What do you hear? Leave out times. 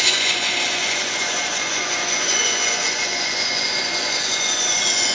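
Bandsaw running.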